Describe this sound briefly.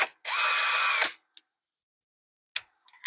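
Cordless drill with a high motor whine.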